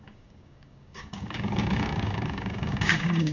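Makeup products rattling and clicking against each other as they are rummaged through by hand: a dense clatter of small knocks starting about a second in, with one sharper click near the end.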